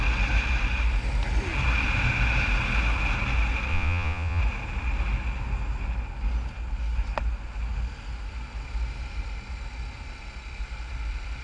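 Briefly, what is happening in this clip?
Motorcycle riding at road speed on a highway.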